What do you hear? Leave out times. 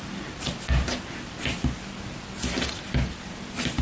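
Hands kneading and pressing a ball of pie dough against a plastic pastry board.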